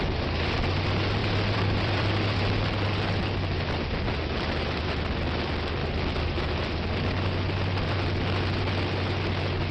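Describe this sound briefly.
Sprint car's V8 engine, with eight open injector stacks, running loudly as the car drives on the street, with wind noise on the microphone.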